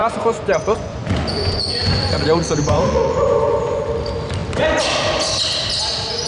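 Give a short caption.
A basketball being dribbled on a hardwood gym floor, with sneakers squeaking in short high squeals and players' voices echoing in the large hall.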